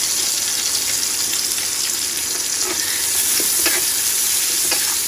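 Sliced onions and chillies sizzling steadily in hot mustard oil in a pan as they fry toward golden brown, with a few light taps in the second half.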